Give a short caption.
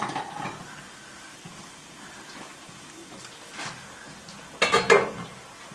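Wooden spoon scraping and knocking against an enamel pan as fried onion with ground paprika is stirred, over a faint steady sizzle.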